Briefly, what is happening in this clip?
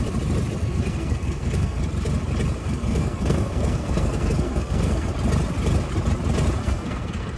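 Tiger Moth biplane's de Havilland Gipsy Major four-cylinder inverted inline engine running steadily at low power while taxiing, heard from the open cockpit.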